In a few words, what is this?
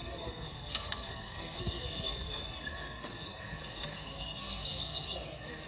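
birds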